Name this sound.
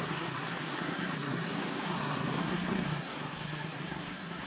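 engine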